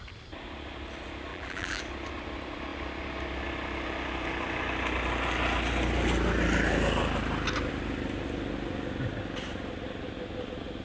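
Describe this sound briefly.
A motor vehicle passing by.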